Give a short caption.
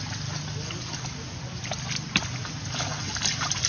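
Macaques wading and splashing in shallow muddy water.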